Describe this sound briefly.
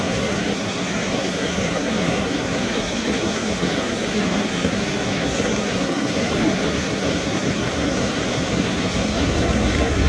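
A small rocky stream running over stones: a steady rush of water.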